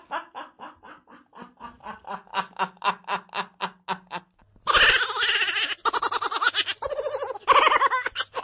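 A man laughing hard in quick, even pulses, about five a second. Just under four and a half seconds in it cuts to a louder, harsher run of rapid bursts over a steady low hum.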